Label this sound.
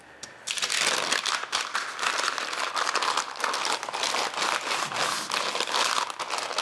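paper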